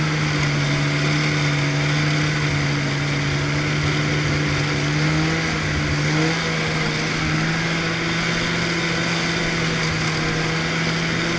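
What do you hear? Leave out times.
Snowmobile engine running at a steady cruising speed on a snow trail, its pitch shifting a little with the throttle.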